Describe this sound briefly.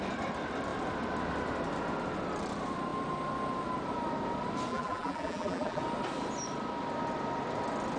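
1999 Orion V CNG bus, with a Detroit Diesel Series 50G natural-gas engine and Allison B400R automatic transmission, under way. A pitched whine rises, settles and holds steady for a long stretch.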